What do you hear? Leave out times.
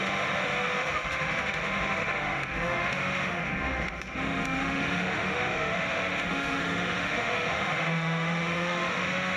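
Crate modified race car's V8 engine at racing speed, heard from inside the cockpit: loud and continuous.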